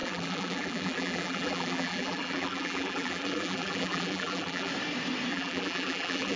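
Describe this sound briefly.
Long passenger train of Belgian coaches rolling steadily past: the wheels run loud and continuous on the rails, with steady high-pitched squealing tones from the wheels.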